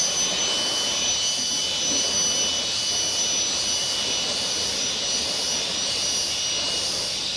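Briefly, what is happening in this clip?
Chorus of tropical insects: several steady high-pitched trills over a rhythmic pulsing buzz.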